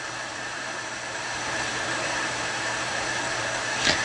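Steady background hiss with a faint low hum, a little louder after about a second and a half: room tone with no clear source.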